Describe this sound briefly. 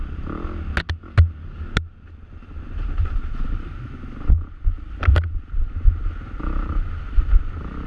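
Enduro motorcycle engine running and revving as the bike is ridden over rough, rutted ground, with frequent sharp knocks and clatter from the bike hitting bumps.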